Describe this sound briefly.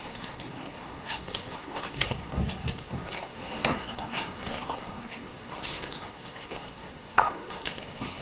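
Soft chewing and mouth smacking of a person eating rice and egg curry with her fingers, with scattered small clicks.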